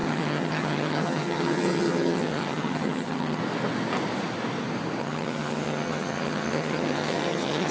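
City street traffic passing close by: a double-decker bus and cars driving past, with one vehicle's engine note rising and falling about a half to two seconds in, the loudest moment.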